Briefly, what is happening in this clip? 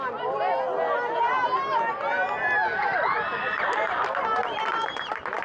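Scattered shouts and calls from players and spectators at an outdoor soccer game, several voices overlapping without clear words.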